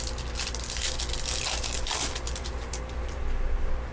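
Clear plastic wrapping on a sealed trading-card pack crinkling and tearing as it is opened by hand, a run of crackles loudest about two seconds in.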